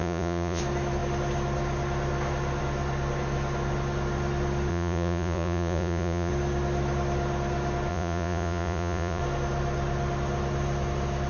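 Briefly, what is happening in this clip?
A shrimp trawler's engine running, heard inside the wheelhouse as a steady low hum with several held tones.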